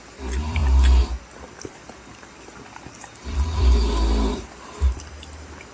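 Snore-like breathing, twice, each about a second long and three seconds apart, with a low rumble.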